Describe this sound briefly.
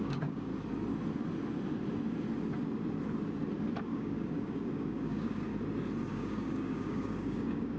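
JCB 3DX backhoe loader's diesel engine running steadily while the backhoe arm digs soil, with a few short clicks.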